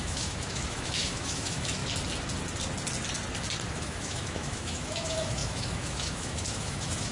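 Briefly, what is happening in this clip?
A rain shower falling steadily on a wet concrete rooftop terrace and potted plants, a dense, even patter of drops.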